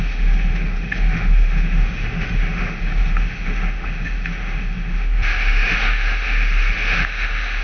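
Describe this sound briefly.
Water rushing and hissing along a Hobie 16 catamaran's hull as it sails fast, with spray peeling off the bow, over a heavy low rumble of wind buffeting the microphone.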